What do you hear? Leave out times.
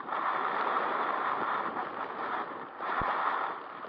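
Onboard sound of an HPI WR8 Flux brushless electric 1/8 rally car driving fast over gravel.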